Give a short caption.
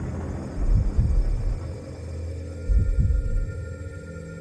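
Dramatic documentary score.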